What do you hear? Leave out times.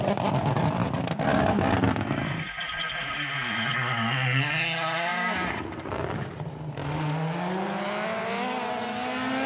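Ford Puma Hybrid Rally1 rally cars' turbocharged four-cylinder engines at full throttle on a stage.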